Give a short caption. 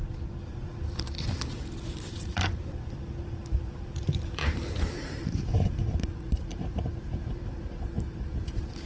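Small metal tools and tweezers handling pocket-watch movement parts: scattered faint clicks and light scrapes.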